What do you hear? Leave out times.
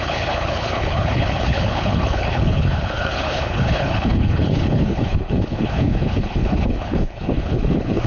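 Chetra T-20 crawler bulldozer's diesel engine working under load as it pushes soil with its blade, with steady knocking and clatter from its tracks.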